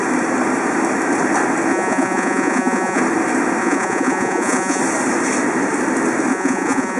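A steady machine hum with a rushing noise, like a motor or fan running, level and unchanging throughout.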